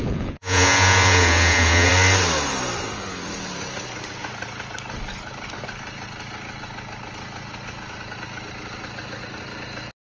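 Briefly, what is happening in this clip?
Gas chainsaw revving up and down and cutting into a palm, in three stretches separated by abrupt breaks.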